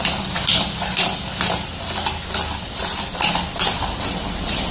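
Wire whisk stirring semolina and curd in a stainless steel bowl, its tines clicking and scraping against the metal about twice a second.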